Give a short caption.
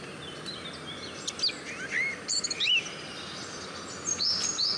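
Birds chirping and whistling over a faint outdoor hiss.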